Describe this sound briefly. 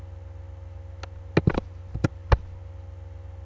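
Several sharp clicks from a computer keyboard and mouse.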